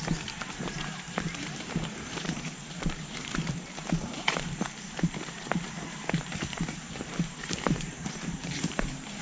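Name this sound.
footsteps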